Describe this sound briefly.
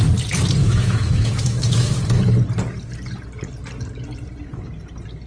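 Kitchen tap running, the water pouring over hair and splashing into the sink as it is washed.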